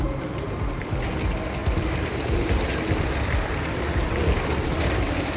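Motorised LEGO train rolling past on plastic track: a steady rumble of wheels on the rails, a little louder from about two seconds in.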